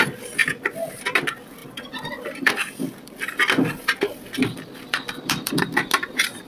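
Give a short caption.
Hands kneading damp clay into a lump on a steel plate.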